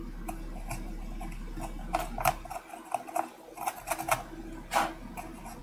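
A hand blade scraping and cutting into the burnt fibreglass of an amplifier circuit board, a run of short, irregular scratches and clicks. The blade is cutting away charred board that has turned conductive.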